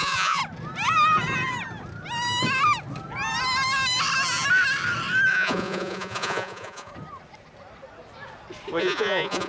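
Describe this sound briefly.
Ride on a small kiddie roller coaster.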